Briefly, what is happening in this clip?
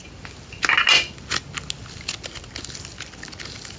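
Soft blue modelling clay being pulled and torn apart by hand, with a plastic slime pot handled.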